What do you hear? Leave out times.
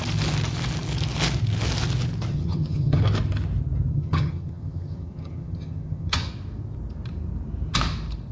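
Product packaging being handled and opened: a series of sharp knocks and clicks with bouts of tearing and crinkling.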